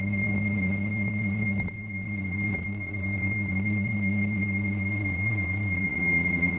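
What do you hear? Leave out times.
Cat 345D excavator's diesel engine running steadily, heard from the cab, its note dipping briefly several times as the hydraulics take load.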